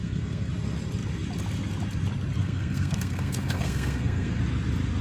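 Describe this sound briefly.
A hooked milkfish splashing at the pond surface as it is played on a fishing line.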